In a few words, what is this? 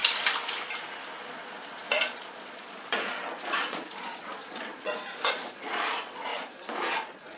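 frying food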